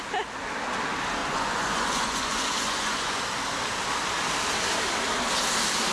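Steady road traffic noise, a continuous hum of passing vehicles that swells slightly near the end.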